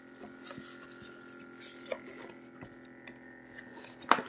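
Paper instruction manual rustling and crackling as it is taken out and opened, with a sharp paper crackle about four seconds in. Underneath runs a steady hum from the cordless hand massager's motor.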